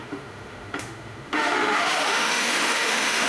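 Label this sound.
blender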